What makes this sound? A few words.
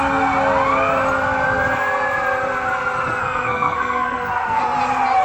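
siren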